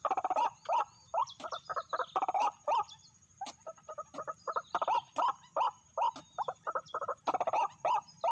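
White-breasted waterhen calling: a fast, rhythmic series of harsh croaking notes, several a second, with a short break about three seconds in. A steady thin high tone runs underneath.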